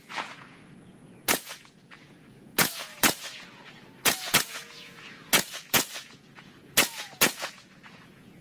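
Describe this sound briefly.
Suppressed AAC 9-inch short-barrelled rifle with an SDN-6 suppressor firing supersonic 300 Blackout: about ten sharp shots.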